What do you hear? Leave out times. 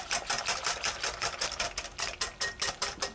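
Wire whisk beating a cream and rice-flour mixture in a glass bowl.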